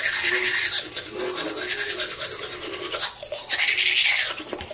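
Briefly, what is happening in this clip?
Teeth being brushed with a bamboo toothbrush.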